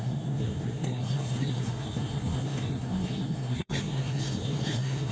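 A motor boat's engine running steadily, with a seabird colony on the cliffs giving many overlapping high calls, which grow busier in the second half. The sound cuts out for an instant just under four seconds in.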